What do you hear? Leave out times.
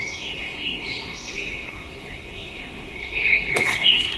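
Birds chirping throughout.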